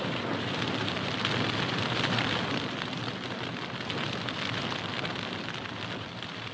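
Flames crackling as book pages burn: a dense, steady crackling hiss that slowly fades out toward the end.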